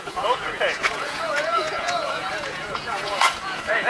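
A single sharp crack of a softball bat hitting a slowpitch softball, about three and a half seconds in, over faint voices in the background.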